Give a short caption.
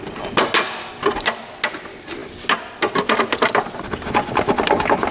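Irregular clicks, taps and knocks of a Volvo 850 engine's upper cover being worked loose and lifted out by hand.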